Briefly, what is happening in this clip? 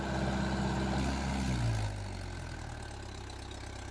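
Mahindra tractor's diesel engine working hard under load, pulling a loaded trailer up a dirt slope. The revs rise and fall several times.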